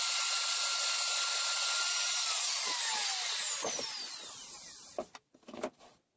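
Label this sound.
router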